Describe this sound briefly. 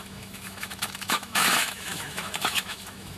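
Kitchen knife cutting vegetables on a plastic cutting board: several sharp, irregular knocks as the blade strikes the board.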